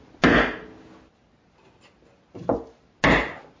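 Two sharp wooden knocks, about half a second in and again near the end, with a fainter knock just before the second: pieces of wood handled and set down on a workbench.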